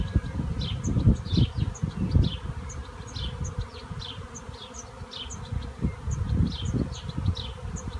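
A honey bee swarm buzzing as the bees fly around their cluster in a cherry tree, with irregular low bursts as the loudest part. Over it, a high descending chirp repeats about every half second.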